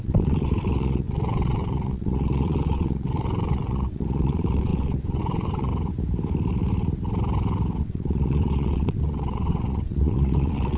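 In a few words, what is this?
cat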